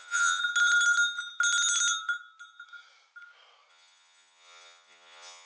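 A small metal bell rung three times in quick succession, with a clear ringing tone that carries on for about a second after the last strike.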